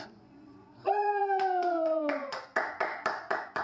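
A few people clapping in an even beat, about four claps a second, starting about one and a half seconds in. Over the start of the clapping comes one long pitched call that slowly falls in pitch, just after a breathy sigh.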